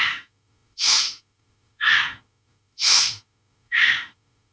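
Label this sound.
breathing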